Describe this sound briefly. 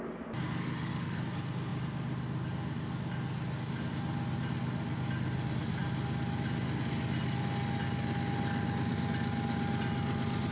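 Union Pacific freight train's diesel locomotives passing close by, engines running with a steady low drone over rolling wheel noise.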